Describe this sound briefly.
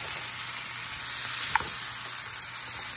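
Onions, tomatoes and bacon frying in oil in a pan.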